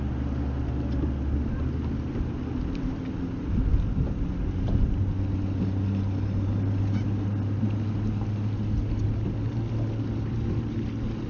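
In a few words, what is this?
boat motor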